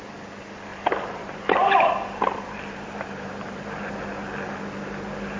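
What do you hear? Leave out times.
Helicopter circling overhead: a steady engine-and-rotor hum with a low tone that slowly grows louder.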